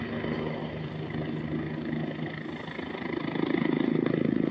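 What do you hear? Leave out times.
Helicopter flying overhead.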